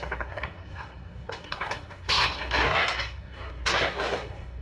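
Kitchen handling noise: scattered knocks and clicks, with two louder stretches of clattering rustle about two and four seconds in, over a steady low hum.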